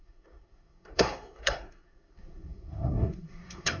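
Sharp clacks from the windows of a small cabin being opened, coming in two pairs about half a second apart. A low steady hum comes in about halfway through.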